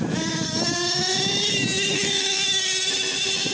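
HPI Savage radio-controlled monster truck's small engine running at high revs, a steady high-pitched drone whose pitch creeps slowly upward.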